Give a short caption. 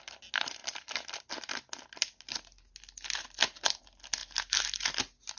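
Foil Pokémon TCG booster pack crinkling and crackling in the hands as it is torn open and its wrapper worked off the cards.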